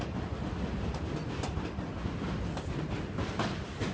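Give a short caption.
R142 subway train pulling out of the station.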